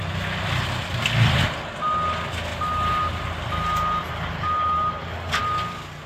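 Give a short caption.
Tracked forestry mulcher running under load.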